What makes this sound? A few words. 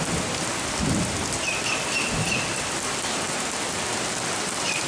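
rain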